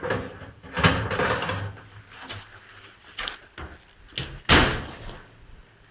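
Oven door opening and a metal baking tray being pulled out and handled, a series of clattering knocks with one loudest sharp knock near the end.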